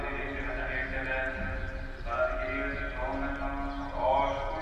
Fournes, Crete, street, church
morning mass in nearby chuech
Fournes, Greece, 26 April 2019